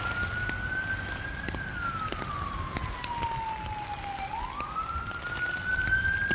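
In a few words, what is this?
siren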